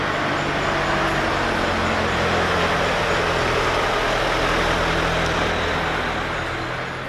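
A car driving past in an underground car park: a steady engine hum and tyre noise that swell slightly about three and a half to four and a half seconds in, then fade out at the end.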